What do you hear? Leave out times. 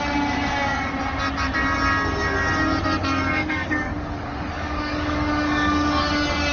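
Semi-truck air horns sounding long, overlapping blasts, several at once, some dropping in pitch as the trucks pass, over the low rumble of heavy highway traffic.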